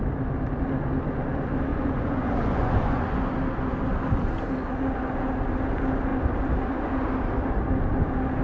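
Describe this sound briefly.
Nakto F6 electric fat bike running at a steady cruising speed: a constant hum from its rear hub motor and fat tyres rolling on asphalt, over a rumble of wind on the microphone.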